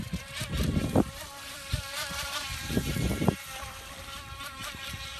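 Small electric motor of a Venom RC power boat whining as the boat runs at speed across the water: a thin, insect-like buzzing whine that wavers slightly in pitch.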